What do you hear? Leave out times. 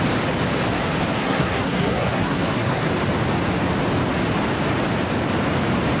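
Box Canyon Falls pouring through a narrow rock slot: a loud, steady rush of falling water.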